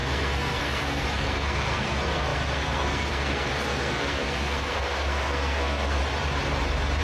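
Steady background noise, an even hiss over a low hum, with no distinct sounds standing out.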